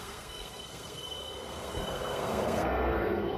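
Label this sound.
road traffic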